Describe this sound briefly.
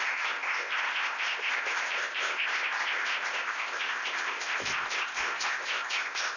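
Audience applauding.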